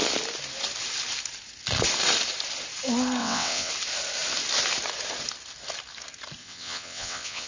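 Rustling and crinkling noises with one sharp crack a little over one and a half seconds in, and a brief falling call about three seconds in.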